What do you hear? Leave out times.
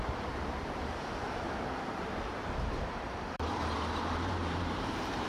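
Japanese fire engines on an emergency run, their sirens wailing in slow rising and falling sweeps over heavy truck engine and traffic noise.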